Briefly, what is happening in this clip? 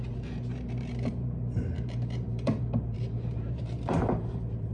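Kitchen handling sounds as flour is poured from a plastic bag into a mesh sieve over a mixing bowl: scattered light clicks and rustles.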